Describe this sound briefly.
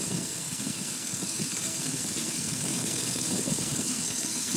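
Flexwing microlight trike's engine and pusher propeller running steadily under heavy wind rush on the microphone as the aircraft descends to land.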